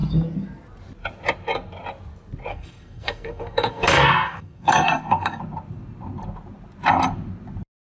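Small metallic clicks and taps as a screwdriver turns screws in the restored scale's dial cover and the scale's metal parts are handled. A louder clatter comes about four seconds in. The sounds stop shortly before the end.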